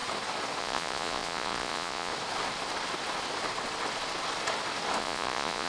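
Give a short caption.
Rain falling steadily, a dense even patter.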